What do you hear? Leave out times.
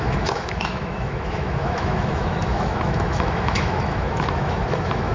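Tennis ball being struck by racquets and bouncing on a hard court during a rally.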